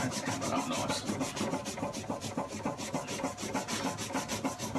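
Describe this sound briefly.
A scourer pad scrubbing the soapy stainless steel edge of a gas barbecue in quick back-and-forth strokes, working at a burn mark.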